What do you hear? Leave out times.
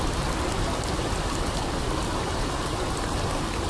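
Heavy rain falling steadily: an even, unbroken hiss with fine scattered drop ticks over it.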